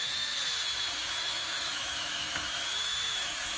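Electric power saw switching on and running at full speed with a steady high-pitched motor whine, cutting into a tree.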